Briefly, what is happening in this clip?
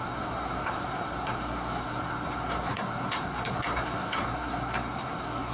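Steady hum of the tissue culture hood's blower.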